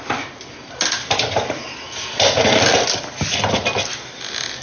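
Clinks and rattles of metal hand tools and hardware being handled, in a few short bursts of clicks.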